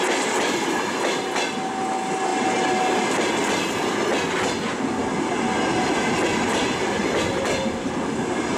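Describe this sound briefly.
Passenger coaches of a departing train rolling past close by.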